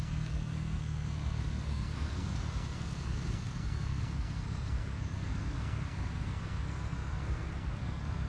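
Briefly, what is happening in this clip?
Road traffic: motor vehicle engines running and passing.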